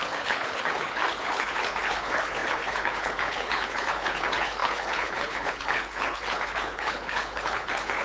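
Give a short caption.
Audience applauding steadily: many people clapping their hands together.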